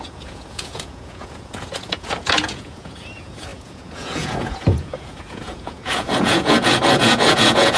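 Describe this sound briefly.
Hand saw cutting through a green bamboo pole with quick, even back-and-forth strokes.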